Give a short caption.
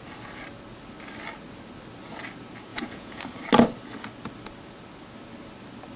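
Hands handling an iPhone in a plastic case and plugging a 30-pin dock cable into it: light rubbing and scattered small clicks.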